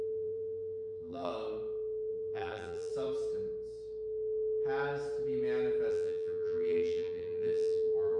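Frosted quartz crystal singing bowl sung by circling a wand round its rim, holding one steady tone. A man's breathy voice sounds over it several times.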